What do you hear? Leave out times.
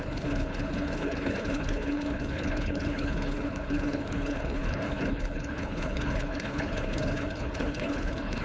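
Garden tractor engine running steadily as the tractor is driven slowly across grass, a constant drone that holds the same pitch throughout.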